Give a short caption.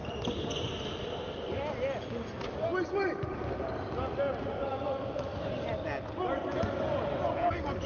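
Basketballs bouncing on a hardwood gym floor in repeated dribbles, with voices in the background.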